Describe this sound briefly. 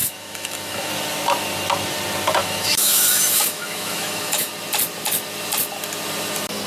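A pneumatic brad nailer fires a rapid run of sharp shots into a wooden cabinet box.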